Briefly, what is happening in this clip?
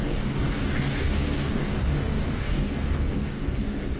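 C-130J-30 Super Hercules four-engine turboprops taxiing past in turn, the Rolls-Royce AE 2100 engines and six-bladed propellers running at taxi power with a steady drone and hiss.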